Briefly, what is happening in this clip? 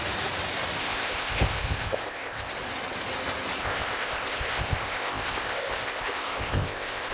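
Small mountain stream cascading down rocks, a loud, steady rush of water.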